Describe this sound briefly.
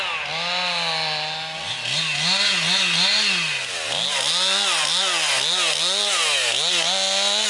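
Stihl two-stroke chainsaw running, first held at steady high revs.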